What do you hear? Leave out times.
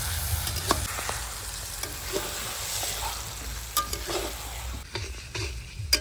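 A metal spatula stirs and scrapes onion-spice masala frying in a steel kadai over a gas burner, with clicks and scrapes against the pan over a sizzle.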